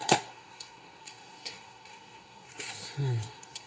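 Small hard objects clicking and knocking as a hand rummages through a tin of odds and ends, with one sharp click just after the start. A short hummed vocal sound from a man about three seconds in is the loudest thing.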